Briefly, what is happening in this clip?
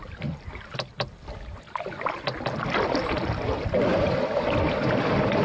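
Canoe paddling: paddle strokes splashing, with sharp knocks scattered throughout, most likely paddles striking the hull.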